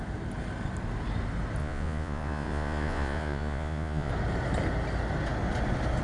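Steady low rumble of trucks and trailers driving past in a continuous stream, growing slightly louder.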